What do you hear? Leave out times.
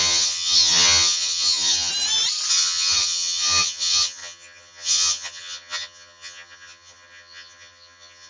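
A power cutting tool whines as it cuts into a stainless steel exhaust silencer box, opening it to pull out the packing.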